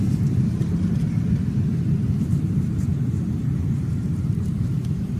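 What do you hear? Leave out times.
Steady low rumble of a car in traffic, heard from inside the cabin: engine and road noise with no sudden events.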